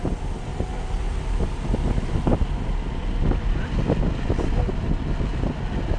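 Cabin sound of a 1998 Toyota Camry's V6 automatic running hard on a track: a steady low engine and road rumble with wind, and frequent irregular knocks and rattles.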